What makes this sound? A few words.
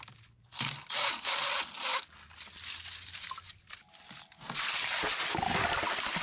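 draining water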